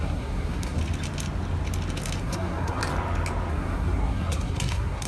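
A cat crunching dry kibble, eating from a plastic tub: irregular crisp crunches and clicks, several close together around the middle, over a steady low rumble.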